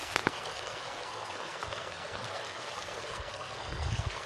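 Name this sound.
stream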